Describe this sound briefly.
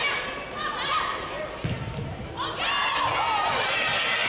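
Volleyball match in a gym hall: players and spectators calling out and cheering, with the ball being bounced and struck.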